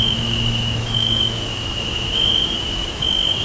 Unnamed Road, Aminteo, Greece - Night sounds in the field
Record by: Alexandros Hadjitimotheou
Περιφέρεια Δυτικής Μακεδονίας, Αποκεντρωμένη Διοίκηση Ηπείρου - Δυτικής Μακεδονίας, Ελλάς, 28 August 2021